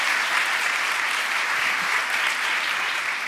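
Audience applauding steadily, beginning to fade near the end.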